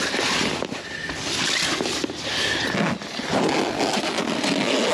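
Stiff clear vinyl enclosure panel crinkling and rustling as it is handled and fitted to a pontoon boat's bimini top, with scattered sharp clicks and knocks.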